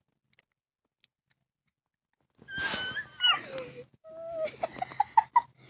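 A boy's breathy, high squeal that slides down in pitch, starting about two and a half seconds in, followed by a string of short rising whimpers: a reaction to the taste of a sour grape candy.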